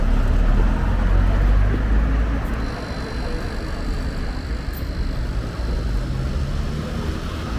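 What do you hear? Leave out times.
City street traffic.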